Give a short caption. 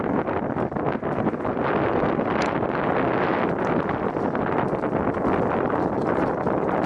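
Wind buffeting a head-mounted camera microphone, with the hoofbeats of the ridden horse carrying it running underneath.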